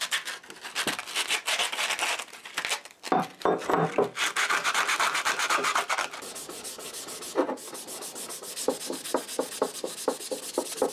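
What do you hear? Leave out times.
Sandpaper rubbed by hand on a one-pound steel axe head, drawn through the eye to smooth it, in quick back-and-forth strokes.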